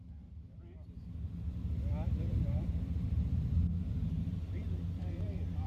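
Pickup truck engine running with a low, steady rumble that grows louder after about a second and a half.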